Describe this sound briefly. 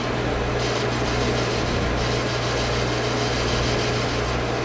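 Metal lathe boring out a cast iron bushing with a boring bar: a steady hum from the machine under a scraping hiss of the cut, which swells and eases a few times.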